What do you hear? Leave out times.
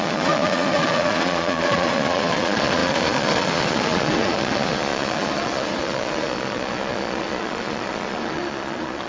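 Electric articulated trams running on street tracks.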